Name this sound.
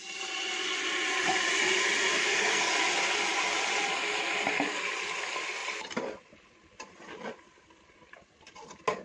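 sizzling meat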